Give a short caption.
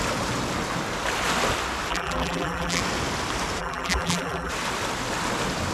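Small sea waves washing and lapping over a shallow shingle shore.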